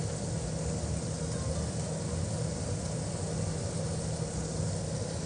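Kitchen range hood fan running steadily, a low hum under a broad hiss, with flank steak searing in a hot skillet.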